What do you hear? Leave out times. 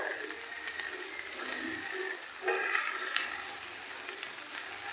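Plastic spoon stirring spaghetti in a steel pot on the stove: soft scraping with a few light clicks of the spoon against the pot.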